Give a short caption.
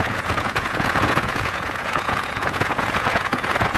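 Wind buffeting the microphone and road noise from a car moving with its window open: a steady, crackling rush.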